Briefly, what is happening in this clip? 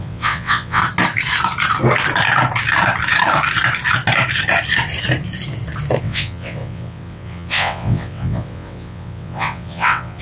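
Irish Terrier puppy chewing and crunching an ice cube.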